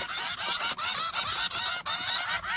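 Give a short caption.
Birds chirping and squawking.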